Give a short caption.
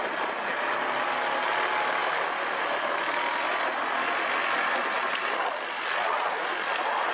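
ATV engine running steadily under a constant rushing noise.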